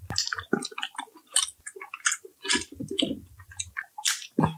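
A person chewing food close to the microphone: irregular short wet smacks and clicks of the mouth, with a few soft low thuds.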